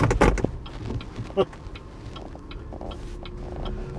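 Cabin noise of a BYD Atto 3 electric SUV driving slowly: a steady low road and tyre rumble with a faint steady hum and no engine sound.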